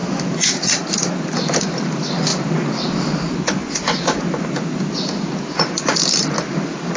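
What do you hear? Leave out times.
Irregular metallic clicks and taps of hand tools working the front end of a Suzuki DR650 motorcycle while the front forks are being aligned, over a steady low hum.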